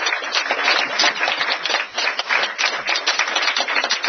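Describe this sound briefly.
Guests applauding: many hands clapping at once, a dense run of claps.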